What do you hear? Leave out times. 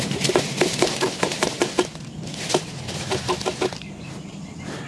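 Rustling and crackling of freshly dug ginger clumps, dry roots and soil, as gloved hands pull them apart and shake them.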